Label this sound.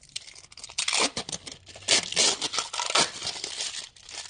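wrapper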